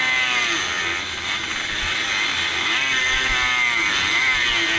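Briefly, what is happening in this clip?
Small two-stroke moped engines racing in a pack, buzzing at high revs, with the pitch rising and falling again and again as the riders throttle on and off through the corners.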